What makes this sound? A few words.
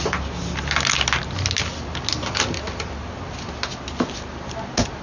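handling noise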